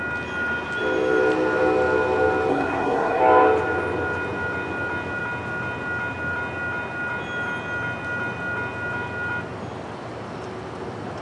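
Horn of Amtrak locomotive 705, a P32AC-DM, sounding one blast of about three seconds for the grade crossing, loudest as it ends. Under it the crossing bell rings steadily while the gates come down, and stops about nine and a half seconds in.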